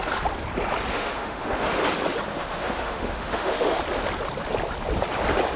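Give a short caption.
Wind buffeting the microphone outdoors, an uneven low rumble over a steady rushing noise.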